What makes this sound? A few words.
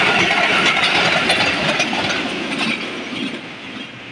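passenger train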